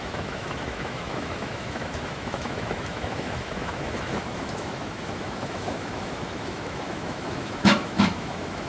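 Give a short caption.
Steady rain falling.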